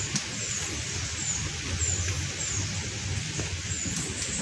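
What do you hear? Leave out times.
Forest ambience on a hiking trail.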